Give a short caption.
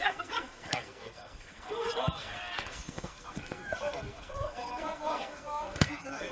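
Footballers shouting and calling to each other during play, with several sharp thuds of the ball being kicked.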